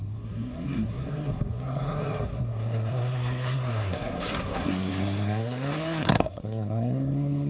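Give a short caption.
Rally cars at full throttle on a gravel stage, their engines revving up and dropping through quick gear changes as each car passes, with gravel and tyre noise underneath.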